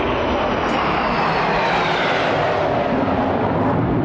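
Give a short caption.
Formation of military jets flying overhead: a loud rush of jet noise with a whine that falls in pitch as they pass.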